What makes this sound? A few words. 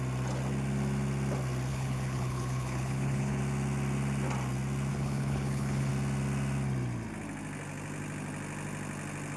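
tractor engine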